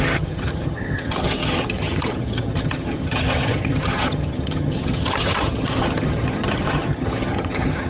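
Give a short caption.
Damp sand-cement and dirt chunks being squeezed and crumbled by hand in a plastic tub.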